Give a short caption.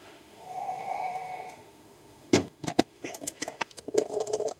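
Quick, irregular clicks, taps and rattles of hand tools and wire terminals as a new contactor is wired into an air conditioner's condensing unit.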